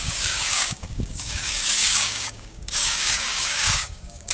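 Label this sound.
scraping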